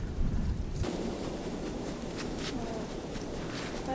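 Footsteps in snow: a series of short crunching steps from about a second in. Before that, a low wind rumble on the microphone.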